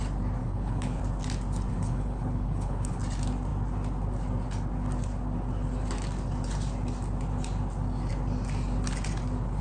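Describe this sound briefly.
Strands of plastic craft wire clicking and rustling against each other as they are pulled tight and knotted by hand, over a steady low hum.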